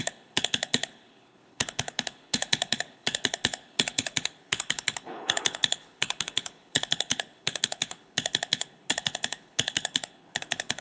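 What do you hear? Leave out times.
Linear mechanical keyboard switches with cream stems in nylon housings (JWK Black, Cherry Black, Aqua King) on a switch tester, pressed one after another and bottoming out with sharp clacks in small groups. The Cherry Black housing is meant to sound lower-pitched than the JWK Black and the Aqua King deepest.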